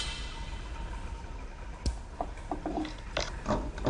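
Small clicks and light taps of needle-nose pliers and a rubber fuel line being worked into the plastic fuel tank opening of a blower, clustered in the second half.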